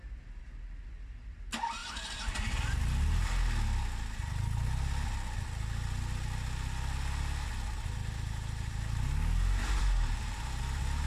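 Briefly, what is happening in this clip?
Fiat 126 Bis's 700 cc two-cylinder engine starting from cold.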